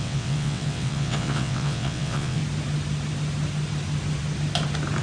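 A steady low hum in the room, with a few faint clicks and taps of small plastic model parts and a glue bottle's brush cap being handled, the sharpest near the end.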